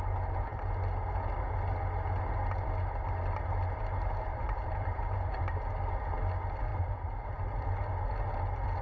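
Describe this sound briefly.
Steady rush of wind and road rumble picked up by a handlebar-mounted GoPro Hero 4 on a bicycle riding along a wet road.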